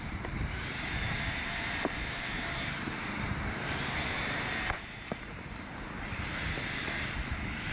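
Sledgehammer striking an old dry-mix concrete kerb, three sharp hits a few seconds apart over steady background noise. The kerb breaks apart under the blows, showing it has little strength.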